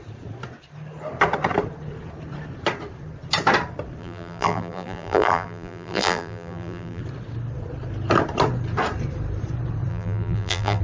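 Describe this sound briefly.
Steel wrenches and other hand tools clinking and knocking as they are set down one by one into a plywood toolbox, about a dozen irregular clinks over a low steady hum.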